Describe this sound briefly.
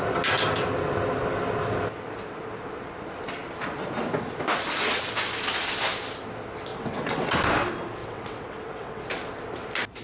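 Kitchenware being handled.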